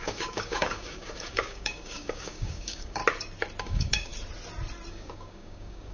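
Wooden slotted spatula stirring and scraping red lentils (masoor dal) against the sides and bottom of a pressure cooker as they are dry-roasted in a little oil: a run of irregular clicks and scrapes that thin out near the end.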